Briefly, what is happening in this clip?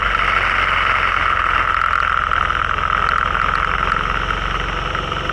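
Can-Am Spyder riding along a winding road: its engine runs with the pitch rising and falling as the throttle opens and closes, under a steady rush of wind and road noise.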